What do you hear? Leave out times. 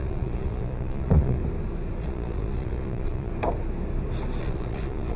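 Aged paper pages of an old hardcover book being turned by hand, with soft rustling and brushing over a steady background hum.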